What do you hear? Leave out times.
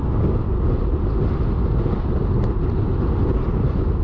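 Car driving on a wet road: a steady low rumble of tyres and engine, with a couple of faint clicks.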